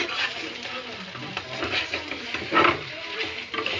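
Metal spatula scraping and pushing beaten eggs around a metal frying pan while the eggs sizzle in hot oil, in repeated strokes with a louder scrape about two and a half seconds in.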